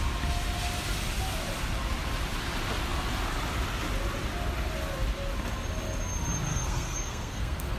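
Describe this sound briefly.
Steady city street noise: traffic and a low rumble, with a faint tune in the background.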